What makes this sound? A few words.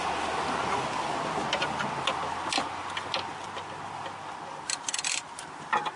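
ratchet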